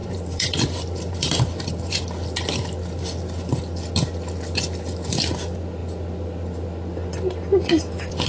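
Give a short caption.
Chopsticks clicking and scraping against a plastic mixing bowl as kimchi is stirred together with its seasoning sauce, with many quick clicks.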